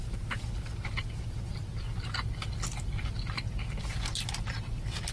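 A person chewing food close to the microphone, faint, with irregular small crunches and mouth clicks.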